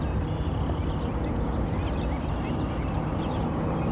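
Small birds chirping in short, scattered calls over a steady low rumble of outdoor background noise.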